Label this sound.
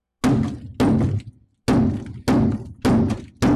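hammer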